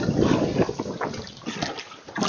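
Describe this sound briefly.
Wind gusting over the microphone, with water sloshing against the hull of a small outrigger boat; the rush swells and dips a few times.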